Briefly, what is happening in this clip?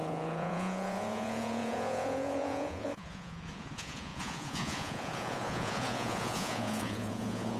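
Rally cars driven flat out, one after another, including a Mitsubishi Lancer. Each engine climbs in pitch through the gears and drops back on the shifts and lifts. The sound changes abruptly from one car to the next.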